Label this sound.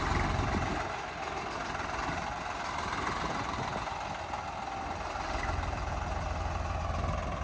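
diesel engine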